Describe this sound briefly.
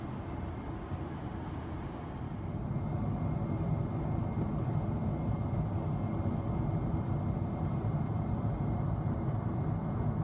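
Steady in-flight cabin roar of a Boeing 777-300ER airliner at cruise.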